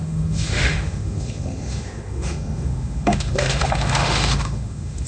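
Water poured from a long-handled dipper onto garden plants, splashing on leaves and soil: a short pour about half a second in, then a longer one from just past halfway to near the end.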